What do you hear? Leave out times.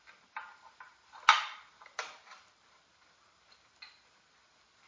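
Scattered metallic clinks, taps and clicks of a socket wrench knocking against a Vanguard mower engine as it is worked into a cramped space to reach a spark plug.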